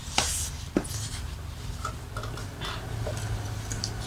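Metal fork clinking and scraping against a stainless steel pot and an aluminium food tin: a few light, sharp taps with quiet stretches between.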